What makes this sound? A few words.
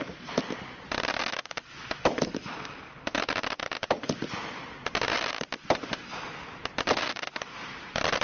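fireworks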